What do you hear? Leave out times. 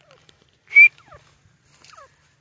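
Grey francolin calling.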